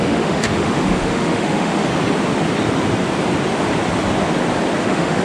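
Small mountain stream rushing steadily over rocks, running a little fast and high after rain. A faint single click about half a second in.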